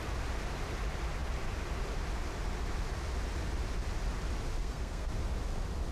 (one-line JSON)
{"title": "Larix wind. Pušyno g., Utena, Lithuania - Larix wind", "date": "2018-09-27 16:38:00", "latitude": "55.52", "longitude": "25.63", "altitude": "136", "timezone": "Europe/Vilnius"}